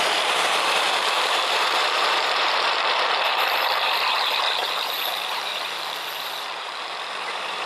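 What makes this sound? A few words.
angle grinder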